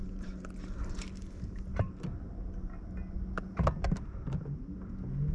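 Electric trolling motor humming steadily, with scattered clicks and knocks from handling in the boat, a small cluster about two-thirds of the way through.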